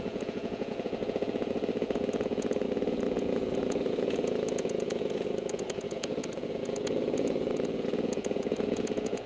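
Dirt bike engine running under throttle while riding a dirt trail, with scattered light clicks and rattles. The engine note drops near the end as the throttle is eased off.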